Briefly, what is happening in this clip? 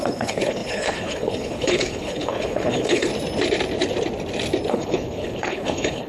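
Scattered gunshots in a firefight: single sharp cracks at irregular intervals.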